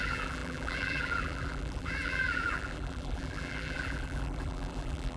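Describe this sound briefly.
An animal calling repeatedly.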